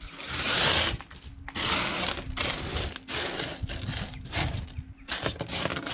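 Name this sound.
gravel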